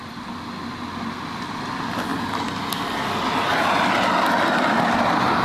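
A passing vehicle: a rushing noise that swells over several seconds and fades away just after its loudest point.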